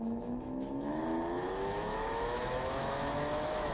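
Mercedes-Benz SL600 V12 engine accelerating hard, its pitch climbing steadily, then dropping sharply with an upshift near the end.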